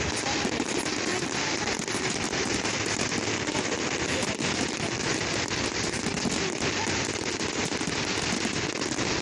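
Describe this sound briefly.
Fireworks display.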